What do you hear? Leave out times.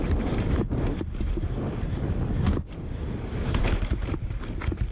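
Wind buffeting the microphone over the rumble of knobby tyres on a rough dirt trail, with frequent rattles and knocks as the downhill mountain bike takes the bumps at speed.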